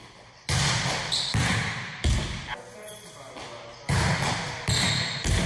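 A volleyball being served and hitting the gym floor: sharp, echoing smacks in two groups of three, each group spread over about a second and a half.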